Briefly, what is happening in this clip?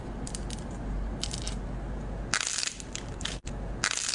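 Hands working slime.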